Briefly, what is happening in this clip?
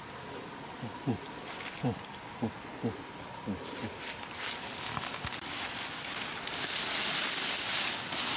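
Insects singing steadily at a high pitch, with a few short sounds sliding quickly down in pitch.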